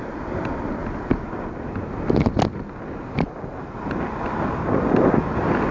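Steady wind rushing over the microphone, with a quick cluster of sharp clicks about two seconds in and one louder click about a second later.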